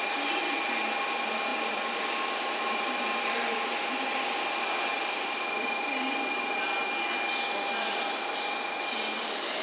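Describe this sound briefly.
N700 series Shinkansen pulling into the station, its cars running steadily past with a broad rushing rumble.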